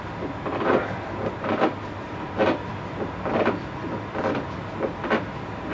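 Rag-wrapped hand twisting the threaded knob off a John Deere 1025R loader joystick by hand. The cloth rubs on the knob in a series of short scraping strokes, about one a second, one stroke per twist.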